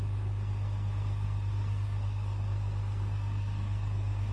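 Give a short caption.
Armored recovery vehicle's engine running steadily with a deep, even hum while it works its crane boom.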